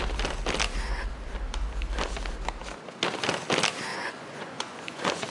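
A sheet of paper crinkling and rustling in short crackles as a folded letter is opened out and handled. A low drone under the first half cuts off about halfway.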